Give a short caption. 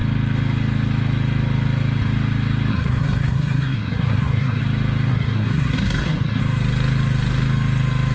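AGT QH12R mini excavator running steadily while being worked, its small engine droning without a break.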